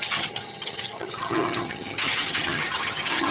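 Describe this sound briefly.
RIDGID closet auger cranked in a plugged toilet bowl: the steel cable rattles and clicks against the tube and porcelain, with water sloshing.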